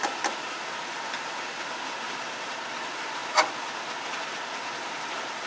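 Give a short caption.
Steady hiss of a gas burner under a pot of frying curry paste.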